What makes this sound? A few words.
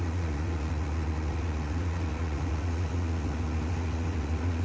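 crane engine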